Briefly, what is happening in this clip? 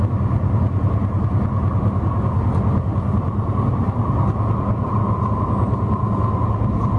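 Bombardier Incentro tram running along the line, heard from inside the passenger saloon: a steady low rumble of wheels on rail with a thin whine that sinks slightly in pitch.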